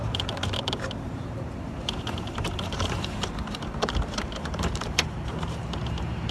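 Light, irregular clicks and taps of small hardware being handled and started by hand as the mounting screws go onto a car door mirror, with a sharper click about four and a half seconds in.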